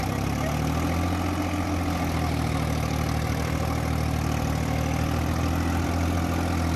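Sonalika DI 50 tractor's diesel engine running steadily.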